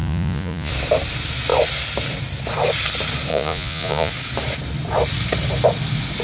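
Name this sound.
stirring pot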